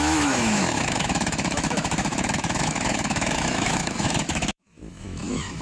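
Motorcycle engine running with a cut balloon fitted over the exhaust tailpipe, the balloon fluttering in the exhaust pulses as a rapid rattling buzz that sounds very strange. A short rev rises and falls at the start. The sound cuts out abruptly near the end and comes back quieter.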